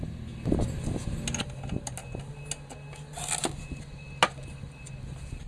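Handling of a steel socket and hinge-pin tool: scattered metallic clicks and knocks, one sharp click about four and a half seconds in, over a steady low hum.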